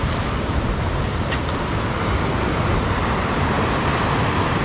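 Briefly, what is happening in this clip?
Ocean surf breaking over rocks at the water's edge, a steady rush of noise, with wind buffeting the microphone.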